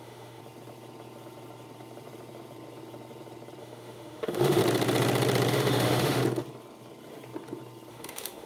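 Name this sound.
sewing machine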